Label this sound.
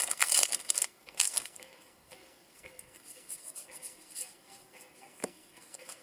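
card pack wrapper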